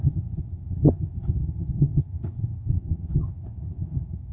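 Insects chirping steadily with a high, rapidly pulsing trill, over irregular low rumbling and a few soft thuds, the strongest about a second in.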